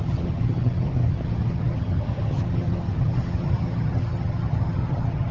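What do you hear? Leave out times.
Steady low rumble with an even hiss over it: continuous outdoor background noise.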